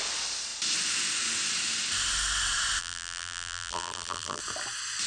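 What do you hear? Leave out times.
Coca-Cola fizzing loudly over ice in a glass, a dense hiss of carbonation bubbles that changes abruptly a couple of times as the shots cut.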